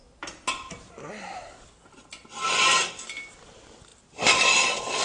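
Steel floor jack and jack stands clanking and scraping as they are moved under a lifted car: two light clicks, then two rasping metal scrapes, the second louder and about a second long near the end.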